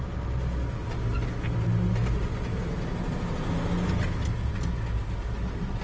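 1953 truck's engine running as the truck pulls away and drives slowly, heard from inside the cab. The engine note swells briefly about two seconds in and again about four seconds in.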